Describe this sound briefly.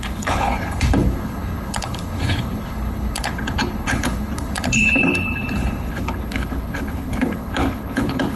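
Small clicks and clinks of a screwdriver and small parts being handled on a scale model pickup truck as it is taken apart.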